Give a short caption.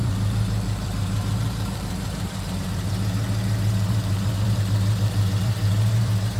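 1970 Pontiac GTO's V8 idling steadily through a new 2 1/2-inch exhaust, a deep even burble with no revving.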